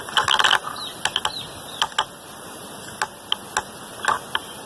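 Irregular sharp clicks and ticks: a quick cluster in the first second, then single clicks every half second or so, thinning out toward the end. There is no loud shot report among them.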